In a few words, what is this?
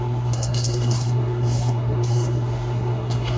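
straight razor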